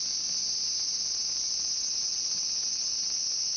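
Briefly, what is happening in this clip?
Cicadas singing in a steady, high-pitched, unbroken drone, with no pulsing.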